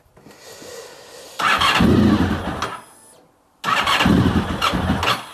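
Honda RC45's 750 cc V4 being cold-started on the choke: it fires and catches, runs for a second or so and dies away, then fires again and runs another couple of seconds before faltering. This is its cold-starting fault: it fires initially, then peters out and will not keep running.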